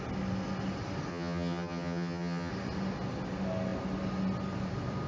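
Metro electric suburban train moving slowly along the platform, with a steady electric hum under even running noise.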